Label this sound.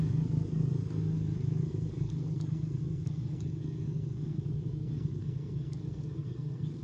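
motor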